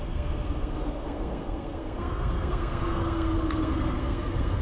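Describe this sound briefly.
Wind buffeting a GoPro Hero 9's microphone while riding a bicycle at speed, with a faint steady hum running under the rush.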